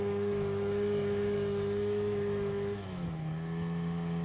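Suzuki outboard motor running hard, driving a small boat at speed. About three seconds in, its note dips and settles a little lower.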